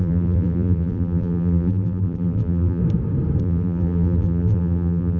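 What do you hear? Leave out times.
Steady cabin rumble of an Airbus A321-231 in descent, its IAE V2500 engines and the airflow over the fuselage heard from a window seat over the wing, with a faint steady hum and a few light clicks.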